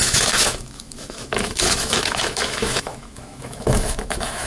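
Brown paper wrapping on a cardboard box being torn and crinkled in several short rips and rustles, with a single knock about four seconds in.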